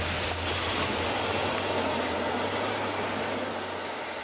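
A felled tree crashing down through the canopy: a long rushing rumble of breaking branches and leaves that slowly fades near the end.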